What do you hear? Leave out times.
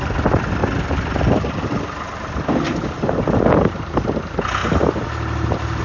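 John Deere 250 skid steer's diesel engine running as the machine drives and maneuvers, with many short knocks and clatters.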